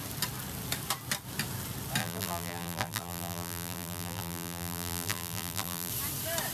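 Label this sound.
wok frying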